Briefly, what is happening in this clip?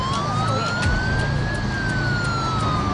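Emergency-vehicle siren wailing in a slow rise and fall.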